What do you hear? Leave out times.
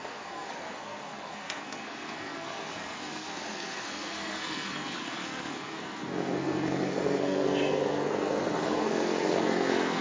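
Steady road traffic passing.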